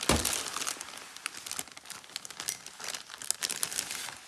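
Plastic zip-top bag crinkling and rustling as it is handled, with one heavier thump just after the start.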